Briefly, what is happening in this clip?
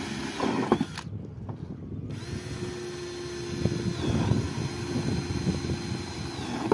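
Cordless drill with a diamond-tipped bit boring a pilot hole through a corrugated fibre-cement roof tile.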